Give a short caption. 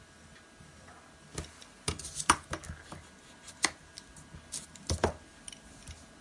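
Pencil and plastic eraser being handled on a paper-covered desk.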